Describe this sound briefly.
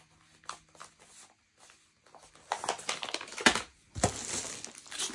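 Plastic packaging crinkling and rustling as it is handled and unwrapped.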